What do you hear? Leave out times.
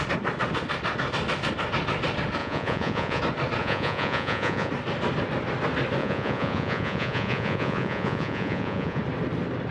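Norfolk & Western 611, a J-class 4-8-4 steam locomotive, passing close with a passenger train.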